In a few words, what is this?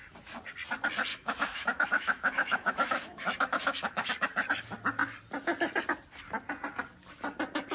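chicken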